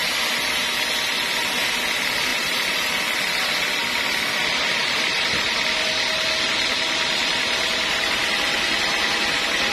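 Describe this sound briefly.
Homemade band sawmill running steadily and sawing through a teak log, with a steady whine from the machine.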